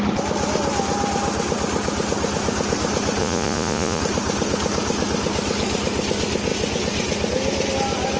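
Single-cylinder diesel engine of a shallow-machine irrigation pump running steadily at working speed, with a fast, even chug, over the rush of water gushing out of its outlet pipe.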